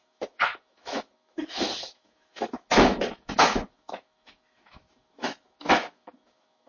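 A string of about a dozen irregular knocks and bumps, loudest around two and a half to three and a half seconds in, over a faint steady hum.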